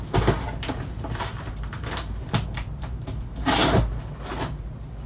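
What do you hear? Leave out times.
Packing tape on a cardboard shipping box being cut and pulled open by hand: a series of short rips and scrapes with scattered clicks.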